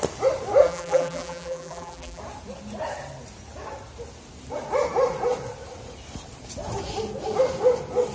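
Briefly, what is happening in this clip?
Young wolves whining in short, repeated pitched calls as they play, on and off throughout.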